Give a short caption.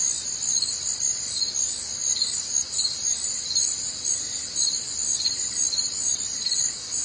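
Steady chorus of chirping insects, a high, evenly pulsing trill that goes on without a break.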